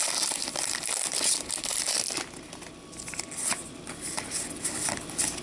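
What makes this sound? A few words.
booster pack wrapper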